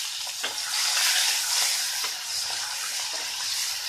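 Salt-and-turmeric-coated prawns sizzling in hot oil in a kadai, a steady hiss with a few faint ticks, and a wooden spatula stirring them near the end.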